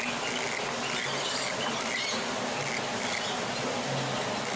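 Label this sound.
crochet hook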